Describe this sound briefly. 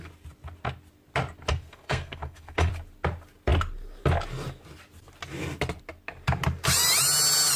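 Hard plastic tool-housing parts are handled and fitted together, with repeated clicks, knocks and rattles.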